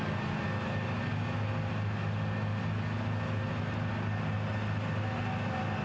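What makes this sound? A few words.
military vehicle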